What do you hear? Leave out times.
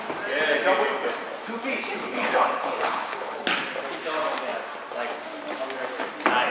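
Overlapping chatter and calls from players in a gym, with volleyballs being hit and bouncing as short smacks and thuds throughout.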